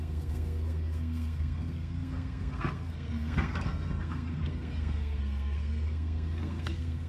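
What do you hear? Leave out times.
JCB tracked excavator's diesel engine running steadily under hydraulic load as the machine swings and digs.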